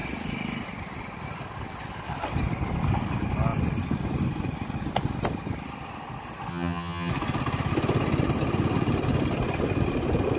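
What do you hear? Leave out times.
Motorcycle riding along a road.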